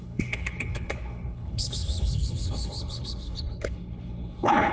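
Golden retriever puppies squeaking faintly around a stainless steel feeding dish, with a run of small clicks, then a high rustling hiss. About four and a half seconds in comes a single loud knock, the loudest sound here, from the metal dish being bumped or set down.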